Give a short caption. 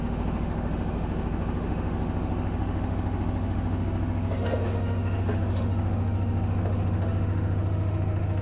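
LG F4V310SNEH direct-drive washing machine spinning its drum.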